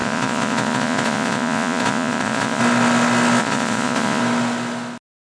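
A steady hum with hiss under it, holding one low pitch. It sags slightly and then cuts off abruptly to silence near the end.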